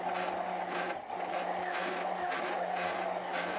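Electric hand blender running steadily in a jug, puréeing figs with yogurt, with a brief dip in its sound about a second in.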